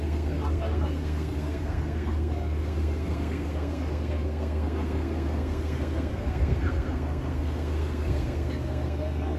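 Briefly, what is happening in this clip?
Steady low engine drone of a sightseeing cruise boat under way, with people's voices talking indistinctly over it.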